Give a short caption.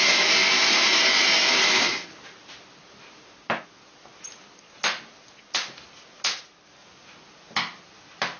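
Bench grinder running, with a rusty brake master cylinder body and small steel parts pressed against its spinning wheel to clean off rust and deposits: a loud grinding hiss over a steady high whine.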